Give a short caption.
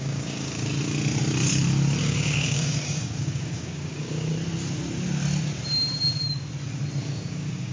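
City street traffic.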